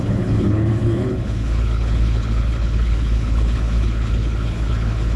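Low steady rumble with a hum, growing heavier about a second in.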